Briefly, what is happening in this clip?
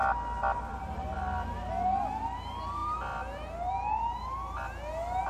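Police car sirens sounding a series of rising whoops, several overlapping, over a steady tone. Short horn-like blasts come in several times between them.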